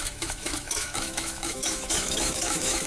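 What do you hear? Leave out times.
Metal wire whisk beating eggs and sugar in a stainless steel saucepan: rapid, irregular scraping and clicking of the wires against the pan.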